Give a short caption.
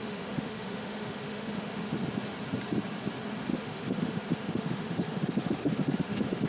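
Steady fan-like hum heard from inside a car cabin.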